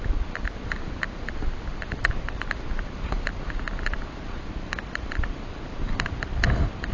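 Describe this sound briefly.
Wind buffeting the camera microphone as a low rumble.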